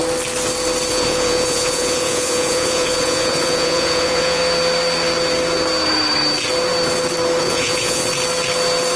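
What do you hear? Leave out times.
Bissell upright vacuum running with suction through its hose and crevice tool, steady motor hum with scattered ticks and rattles as crumbs and debris are sucked up the hose.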